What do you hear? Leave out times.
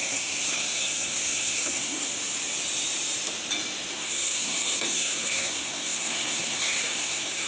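Rotary glass-bottle rinsing machine running: a steady hiss of rinse spray into the inverted bottles, with scattered sharp clinks of glass bottles knocking together in the grippers and on the conveyor.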